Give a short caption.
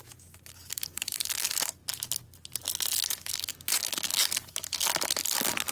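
A foil trading card pack wrapper being torn open and crinkled by hand.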